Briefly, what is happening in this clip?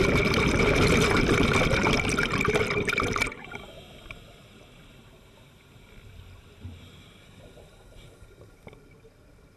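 Scuba diver's breath through a regulator underwater.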